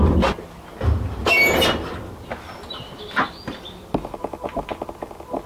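Up-and-over steel garage door swung open by hand: a loud rattling rumble with a high metal squeal at the start, and a second clunk and rumble about a second in as it reaches the top. Faint rapid ticking follows in the second half.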